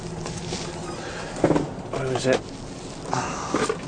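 Lorry's diesel engine idling inside the cab, a steady low hum, with knocks, rustling and a few grunts as the driver reaches down to work on his squeaking seat.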